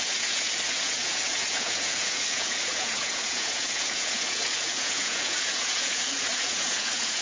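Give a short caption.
Small waterfall pouring over rocks and splashing steadily into a shallow rock pool: a continuous rushing hiss.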